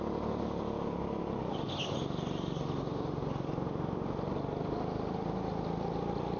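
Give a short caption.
Petrol go-kart engine at racing speed, heard from the driver's seat. Its pitch rises and falls over and over as the kart speeds up and slows.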